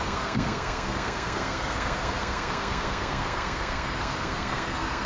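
A rocky stream running steadily over stones, with one short low thump about half a second in.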